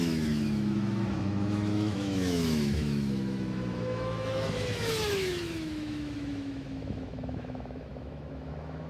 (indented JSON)
{
  "title": "Brands Hatch GP Circuit, West Kingsdown, Longfield, UK - WSB 1998 ... Superbikes ... Qual ...",
  "date": "1998-08-01 11:00:00",
  "description": "World Superbikes 1998 ... Superbikes ... qualifying ... one point stereo mic to minidisk ... the days of Carl Fogarty in his pomp ...",
  "latitude": "51.35",
  "longitude": "0.26",
  "altitude": "151",
  "timezone": "Europe/London"
}